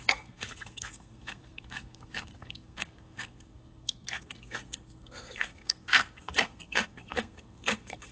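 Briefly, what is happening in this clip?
Close-miked eating of udon broth and toppings from a spoon: wet chewing and smacking throughout, broken by three longer slurps.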